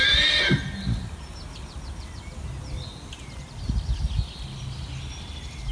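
A horse whinnies once, a short high call lasting under a second at the start. A few soft thumps follow about three and a half seconds in.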